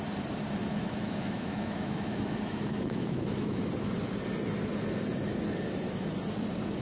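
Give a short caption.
A steady low machine hum, like an engine or motor running, over continuous outdoor background noise.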